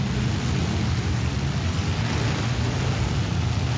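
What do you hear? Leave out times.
Several demolition derby vans and trucks running their engines hard, loud and continuous, with pitch swinging up and down as drivers rev repeatedly and overlapping revs from different vehicles.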